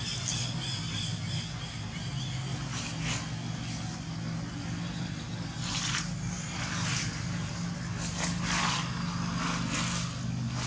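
A steady low hum under several brief, dry rustles and scuffles in leaf litter as young long-tailed macaques tussle on the ground.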